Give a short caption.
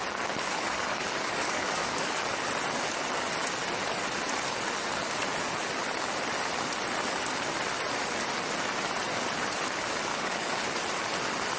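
Heavy rain pouring onto wet streets and pavement: a dense, steady hiss of falling water, with frequent sharper splashes of nearby drops.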